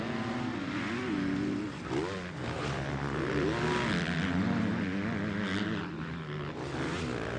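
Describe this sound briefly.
Motocross bike engines revving hard as several dirt bikes race through the corners, the pitch rising and falling over and over with throttle and gear changes.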